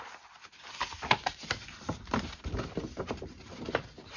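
Irregular light clicks and taps of plastic disc packaging being handled.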